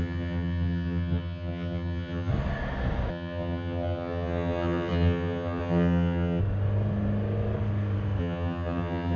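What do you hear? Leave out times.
4x4 SUV engine running under load while driving through soft desert sand, with a steady rumble.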